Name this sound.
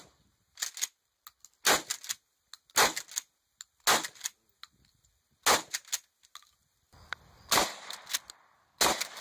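shotgun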